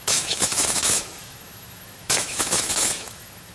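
Two bursts of rapid crackling rattle, the sound of battle gunfire, each about a second long and about two seconds apart.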